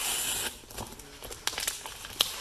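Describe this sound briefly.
Plastic bubble mailer crinkling and rustling as hands handle it and pull at its edge to open it, with scattered sharp crackles.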